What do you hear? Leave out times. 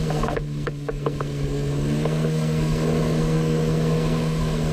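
River longboat's outboard motor running steadily under way.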